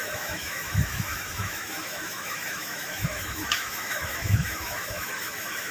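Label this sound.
rain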